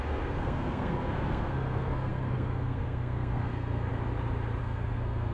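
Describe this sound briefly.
Motor vehicle engine running steadily with road noise.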